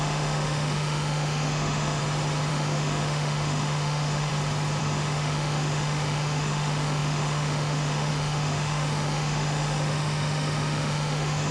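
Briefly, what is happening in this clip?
A small aircraft's engine drones steadily in flight during a descent, with a strong low hum and fainter tones over a constant rush of noise.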